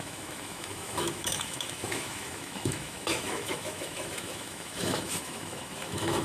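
Wooden spatula scraping and knocking against a nonstick wok as eggs and pak choy are stirred, in four short bursts of strokes.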